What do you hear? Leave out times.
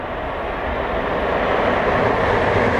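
Amtrak Keystone passenger train with ACS-64 electric locomotives at both ends passing at over 105 mph.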